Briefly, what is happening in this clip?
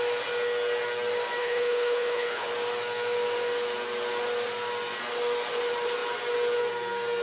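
Upright vacuum cleaner running as it is pushed over a rug and a wooden floor: a steady motor whine over a rush of air.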